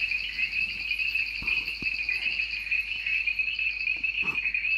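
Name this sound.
cricket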